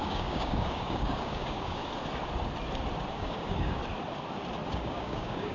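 Steady rushing wash of pool water with gusty wind rumbling on the microphone.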